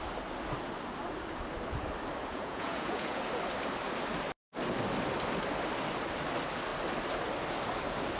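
Muddy floodwater rushing steadily along a narrow village lane, broken by a brief silence about halfway through.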